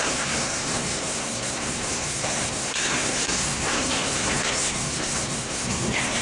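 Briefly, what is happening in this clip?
Chalkboard eraser sponge rubbing across a chalkboard in repeated wiping strokes, clearing chalk writing.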